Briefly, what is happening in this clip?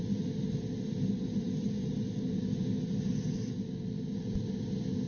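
Gravity-feed airbrush hissing steadily as it sprays black primer.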